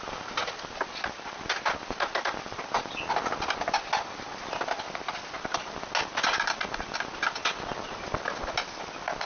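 Irregular small clicks and taps of a screwdriver unscrewing the screws in an induction cooktop's plastic base, with the plastic casing being handled.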